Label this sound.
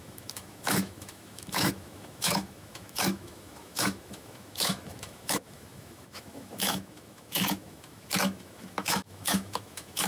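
slime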